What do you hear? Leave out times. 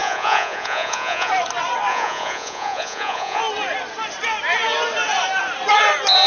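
Many voices of football players and coaches talking and shouting over one another.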